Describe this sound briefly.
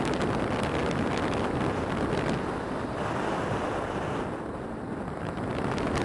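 Loud, steady wind noise from air rushing over the microphone of a pole-held camera during a tandem paraglider flight.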